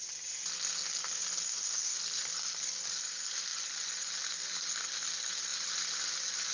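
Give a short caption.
Pork belly slices sizzling on a hot griddle plate.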